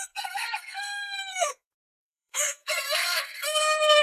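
Rooster crowing twice, each crow starting choppy and ending in a long held note.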